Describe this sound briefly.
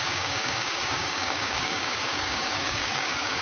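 Chopped onion and garlic sizzling in oil in a nonstick frying pan.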